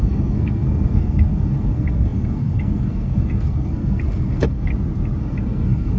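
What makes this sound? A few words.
car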